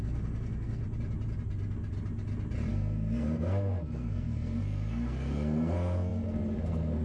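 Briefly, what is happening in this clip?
Drift car's engine heard from inside the cabin, revving hard and repeatedly rising and falling in pitch.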